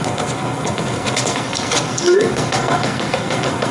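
Scattered light clicks and handling noises from small objects on a table, with a short low voice-like sound about two seconds in.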